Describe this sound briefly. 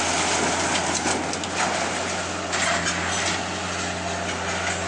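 Bobcat 753 skid-steer loader's diesel engine running steadily while it pushes over and crushes a wooden shed.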